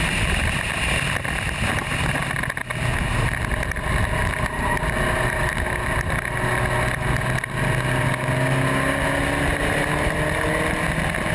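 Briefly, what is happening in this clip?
Spec Racer Ford racing car at speed, its engine running under heavy wind rush on the microphone.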